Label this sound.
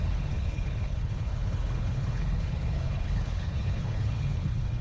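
street traffic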